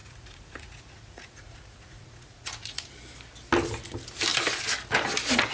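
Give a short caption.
Paper rustling and crinkling as a printed paper sheet and a cut-out paper heart are handled and moved about.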